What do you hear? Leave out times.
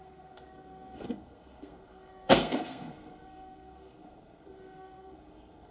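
A small knock.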